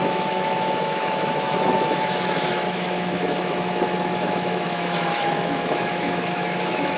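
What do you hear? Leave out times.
A car running at highway speed, heard from inside the cabin: a steady droning hum with a whine over road hiss.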